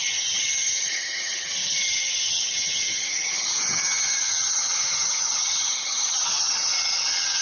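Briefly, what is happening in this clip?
High-speed handheld rotary grinder running inside the ports of a VW AP cylinder head, cleaning off carbon with a steady high-pitched whine.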